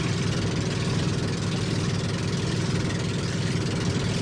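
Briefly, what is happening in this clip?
Gasoline engine of a motorised outrigger boat (bangka) running steadily under way, with a steady hiss of water and wind over it.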